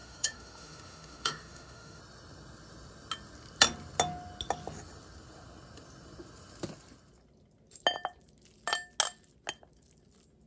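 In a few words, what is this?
kitchenware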